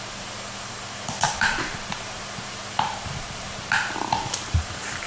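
Computer mouse and keyboard clicking as Blender is worked: a quick run of three clicks about a second in, then single clicks spread through the rest, over a faint steady hum.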